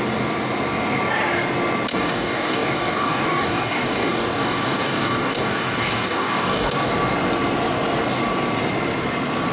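Steady hum of a car heard from inside the cabin as it drives slowly, with three sharp clicks, the loudest about one and a half seconds in.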